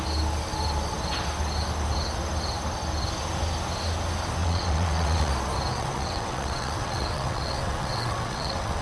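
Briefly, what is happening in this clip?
Insects chirping in a steady, evenly repeating pulse.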